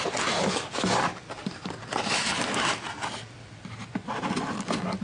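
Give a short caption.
White cardboard mailer box being handled and cut open: irregular scrapes, taps and rustling of cardboard, with scattered sharp clicks.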